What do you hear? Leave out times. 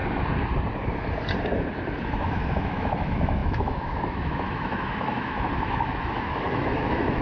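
Steady low rumble of road traffic crossing the bridge alongside, mixed with wind buffeting the microphone.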